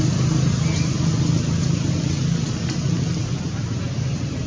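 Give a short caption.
A motor vehicle engine running steadily: a constant low hum with hiss.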